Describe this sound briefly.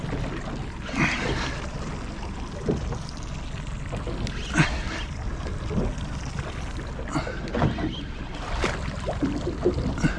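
Water lapping and splashing against the hull of a drifting boat, over a steady low rumble, with scattered short knocks and clicks.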